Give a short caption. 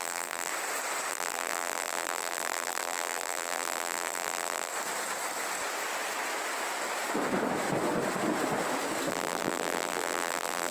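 Heavy rain pouring steadily onto trees and a roof, with water streaming off the eaves.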